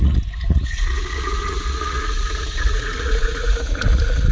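Water gushing and splashing out around a welded exhaust-pipe flange during a leak test, a sign that the weld still leaks. There are a couple of low knocks just after the start and again about four seconds in.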